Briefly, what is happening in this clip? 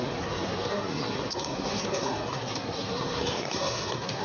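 Steady rumbling background noise.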